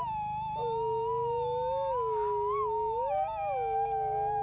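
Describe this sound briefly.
Two Canadian/Rocky Mountain gray wolves howling together in a duet. One holds a fairly steady higher note while the other's lower howl rises and falls in repeated swoops beneath it.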